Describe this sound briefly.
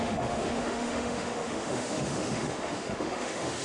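Two-car Tobu 8000 series electric train running past, its wheels clacking over the rail joints with a brief squeal of wheels on the curve, growing fainter as it draws away.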